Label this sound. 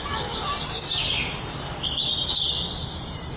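bird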